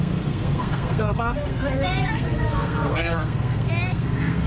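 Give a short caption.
Street traffic outside a food stall: the steady low hum of motorbike engines running nearby.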